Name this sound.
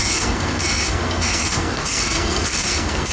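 spray can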